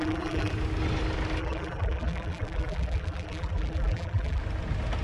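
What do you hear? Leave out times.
The 2.7-litre three-cylinder diesel of a 1969 David Brown 780 Selectamatic tractor running steadily while pulling a Ransomes two-furrow mounted plough, a deep rumble with a steady hum over it.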